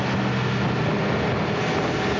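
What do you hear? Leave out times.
Motorcycle engine pulling away from a stop.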